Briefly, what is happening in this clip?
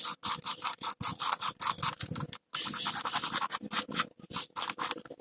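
Rapid, irregular scratching and rubbing of fingers and a small tool against the back of a car instrument-cluster circuit board and its bulb sockets.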